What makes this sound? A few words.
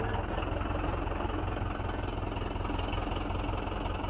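tractor engine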